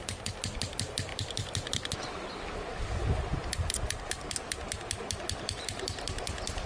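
Peg hammer tapping metal tent pegs into the ground in quick, even strikes, about five a second. The tapping stops about two seconds in and starts again on another peg a second and a half later.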